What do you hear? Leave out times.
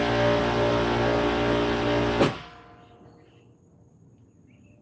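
Air compressor motor running steadily.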